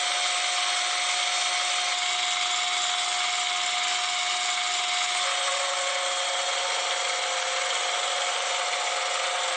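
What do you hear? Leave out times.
Metal lathe running with its cutting tool turning down a shaft, a steady whine over an even hiss.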